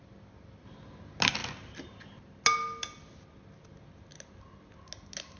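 Eggshells knocking against glass bowls: two sharp knocks about a second apart, the second leaving a brief glass ring, then a few lighter taps as an egg is cracked on the bowl's rim.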